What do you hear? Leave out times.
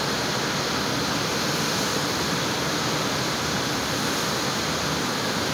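Heavy rain falling steadily in a downpour: an even, unbroken hiss.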